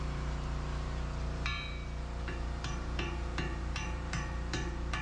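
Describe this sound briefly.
Hammer striking metal with a ringing clink, as the crew work a boat propeller loose from its shaft: a couple of single blows.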